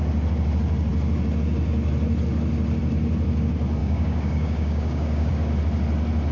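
Bus engine and road noise heard from inside the cabin while cruising on a highway: a loud, steady low drone.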